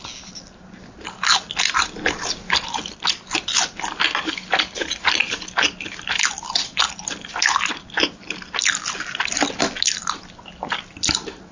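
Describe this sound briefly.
Close-miked crunching and chewing of fried cheese sticks.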